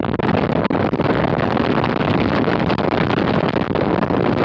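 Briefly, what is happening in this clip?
Cessna Skymaster's push-pull twin piston engines running steadily as it taxis during a taxi test, heard together with wind buffeting the microphone.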